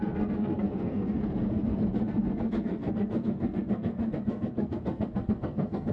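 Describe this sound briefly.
USATC S160 2-8-0 steam locomotives multiple-heading a train.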